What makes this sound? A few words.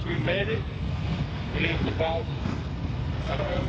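motorcycle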